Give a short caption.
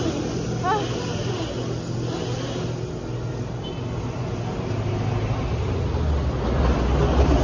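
Street traffic.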